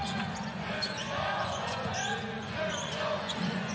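Live basketball arena sound: a basketball being dribbled on the hardwood court over a steady crowd hum with scattered voices and short sharp squeaks and ticks from the court.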